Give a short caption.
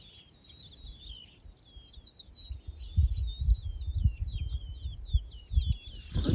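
Small birds chirping and singing outdoors, a continuous run of quick, high, twittering notes.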